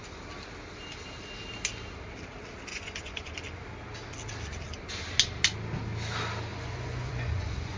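Light metallic clicks and scraping as a hand tool works at the lead wires of a burnt-out car AC compressor clutch coil, with two sharp clicks near the middle. A steady low hum runs underneath and swells a little past the middle.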